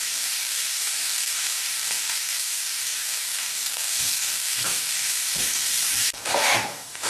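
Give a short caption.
A chef's knife chopping carrots into strips on a wooden cutting board in quick, even strokes.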